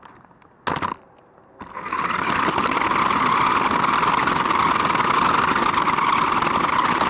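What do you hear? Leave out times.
Small RC car's motor and drivetrain whining loudly and steadily as the car drives along pavement, heard close up from a camera riding on the car.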